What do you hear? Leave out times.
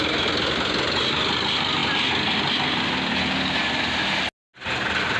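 Minibus engines idling.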